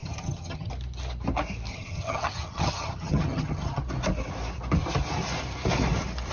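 Large corrugated cardboard shipping box being opened by hand: its flaps are pulled back and folded over, with faint scraping and rustling of cardboard and a handful of light knocks.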